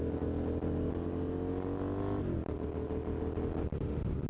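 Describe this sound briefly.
Motorcycle engine under way, its revs climbing and dropping back several times as the bike accelerates and shifts, with steady wind rush over the microphone.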